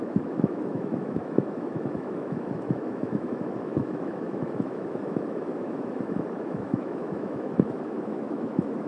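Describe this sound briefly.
Steady rain falling on the eagle nest and tree around the nest-cam microphone.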